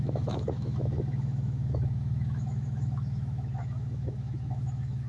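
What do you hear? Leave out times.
Car engine and road noise heard from inside the cabin while driving slowly, a steady low hum.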